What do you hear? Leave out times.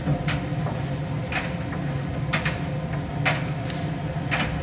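Miele PT 5136 tumble dryer running mid-cycle: a steady hum of the drum and fan.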